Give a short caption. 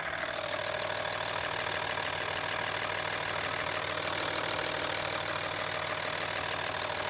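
Audi 2.5 TDI V6 diesel engine (AYM) idling steadily, heard up close in the engine bay.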